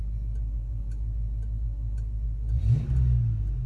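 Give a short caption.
Fox-body Ford Mustang's 5.0 V8 idling, heard from inside the cabin, with a steady ticking like a turn-signal flasher.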